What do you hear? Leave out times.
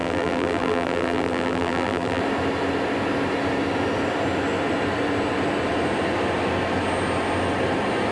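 Cessna 208 Grand Caravan's PT6A turboprop running steadily, heard from inside the cockpit as an even rush with a faint high whine.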